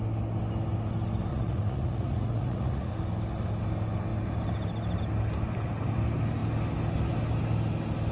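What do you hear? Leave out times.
A steady low engine hum runs unbroken.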